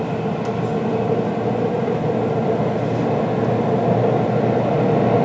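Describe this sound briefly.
Shinbundang Line subway train running through a tunnel, heard from inside its last car: a steady rumble of wheels on rails that grows louder as the train gathers speed.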